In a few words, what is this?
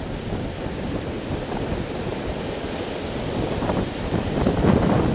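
wind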